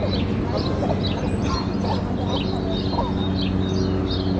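Mallard ducklings peeping: short high calls repeating about two to three times a second, over a steady low hum.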